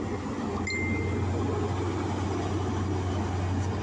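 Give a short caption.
A GWR InterCity 125 High Speed Train with Class 43 diesel power cars pulling out of the station and passing close by. The engines give a steady low drone over the rumble of the coaches on the track.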